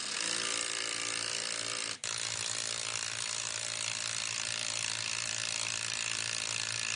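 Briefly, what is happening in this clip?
Cordless impact wrench hammering the centre screw of a gear puller to draw the flywheel pulley off an air compressor's crankshaft.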